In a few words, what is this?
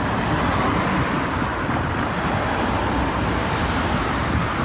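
traffic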